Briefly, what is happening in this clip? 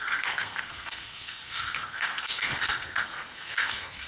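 A Belgian shepherd puppy and a black Labrador play-fighting on a hard wooden floor.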